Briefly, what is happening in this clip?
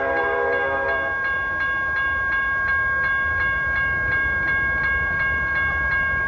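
Railroad grade-crossing warning bell ringing steadily with a regular pulse.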